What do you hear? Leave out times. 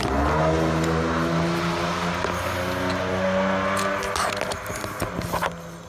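A vehicle engine running.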